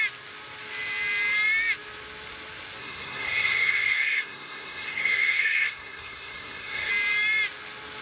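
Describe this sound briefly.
Small handheld electric mini drill running with a steady whine while its thin bit cuts diagonal tread grooves into a model tyre.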